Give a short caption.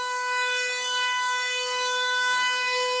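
Outdoor warning siren sounding a steady alert tone.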